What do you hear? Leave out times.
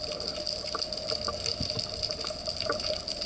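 Underwater ambience: a constant fine crackle of small clicks over a steady hum.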